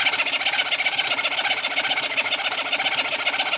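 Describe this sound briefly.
Old treadle fretsaw running, its fine blade cutting rapidly up and down through two layers of plywood taped together.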